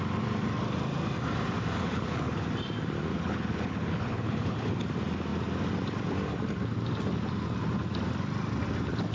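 Motorcycle engine running steadily on a muddy trail, under a constant rush of wind and tyre noise.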